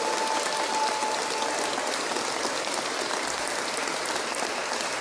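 Crowd applauding steadily, a dense patter of many hands clapping, with a voice calling out over it in the first couple of seconds.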